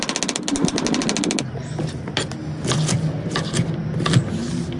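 Kitchen knife chopping vegetables on a cutting board: a fast, even run of knocks, about a dozen a second, for the first second and a half, then slower single cuts through asparagus stalks.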